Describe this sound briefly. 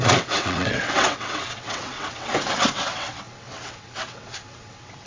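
Clear tape being worked onto the EPP foam of a small flying wing.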